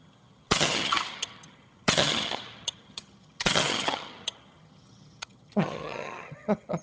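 Suppressed VZ 61 Skorpion in .380 fired semi-automatically: a shot at the opening, three more about every one and a half seconds, then a longer pause and one more shot near the end. Faint clinks between the shots from ejected cases hitting the shooter.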